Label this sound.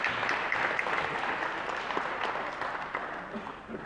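applause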